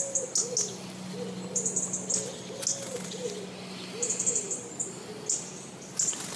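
Young great tit giving faint, thin, high-pitched calls in four short bursts, with a few sharp little taps as it pecks about in hair.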